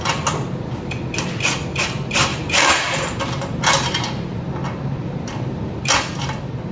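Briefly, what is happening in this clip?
Scattered clicks and knocks of metal hardware: a nut driver and flathead screwdriver working bolts and lock nuts on an aluminum sluice-box bracket.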